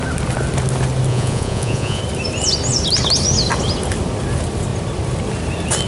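Horses walking on a soft dirt paddock, their hooves making faint scattered thuds, over steady outdoor background noise. A bird chirps a few times and sings a quick run of rising and falling notes about halfway through.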